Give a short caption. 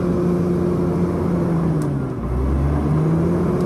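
Komatsu D68ESS crawler dozer's diesel engine running hard as the blade pushes earth and brush.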